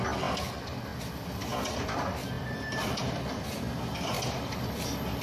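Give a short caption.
A pile-driving rig hammering ground piles into the earth.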